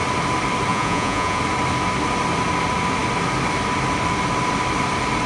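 Wood-burning fireplace insert's blower fan running steadily below full speed: an even whoosh of moving air with a thin, constant high whine.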